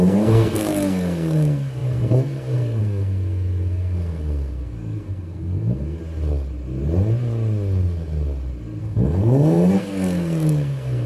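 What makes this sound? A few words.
car exhaust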